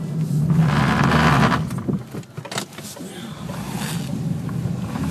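Car engine running at low speed with tyre noise on a packed-snow road, heard from inside the cabin while the car turns around. A louder rush of noise in the first two seconds, then the sound drops lower.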